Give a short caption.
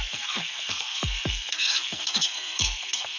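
Prawn masala sizzling and bubbling in a steel pan.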